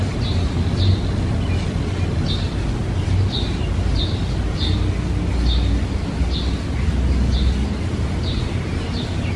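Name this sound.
bird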